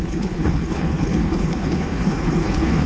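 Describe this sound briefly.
Wind noise on the microphone of a bicycle-mounted camera riding at race speed: a steady, loud, uneven rumble.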